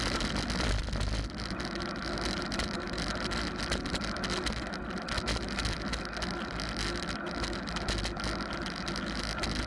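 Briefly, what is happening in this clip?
Loud, steady wind rush and road rumble on a camera riding on a moving bicycle.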